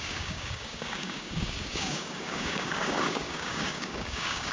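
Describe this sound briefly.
Skis hissing and scraping over packed and loose snow, with wind buffeting the microphone.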